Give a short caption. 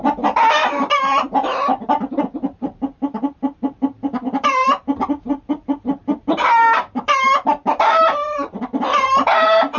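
A flock of chickens clucking and squawking, many calls overlapping.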